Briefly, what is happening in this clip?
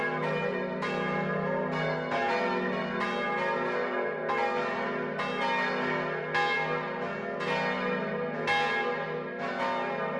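The five swinging bells of the Utrecht Domtoren (Agnes minor, Kruisklok, Benignus, Adrianus and Jezus Maria Johannes) ringing together in full peal.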